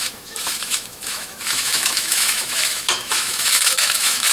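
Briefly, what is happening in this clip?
Dry sheets of laver (gim) crackling and rustling as they are handled and stacked, with scattered clinks and knocks of a stainless tray and a glass container. A few sharper clicks stand out in the latter part.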